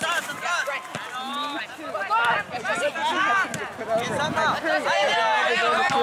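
Indistinct, overlapping voices of players and spectators calling out during a youth soccer game, with two sharp knocks: one about a second in and one near the middle.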